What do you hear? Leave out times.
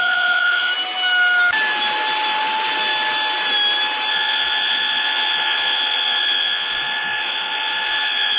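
A power tool running at high speed and cutting wood: a steady high whine over a hiss of cutting, sagging in pitch now and then under load. The sound changes abruptly a few times.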